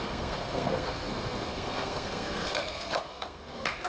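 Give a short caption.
Skateboard wheels rolling on a smooth stone floor.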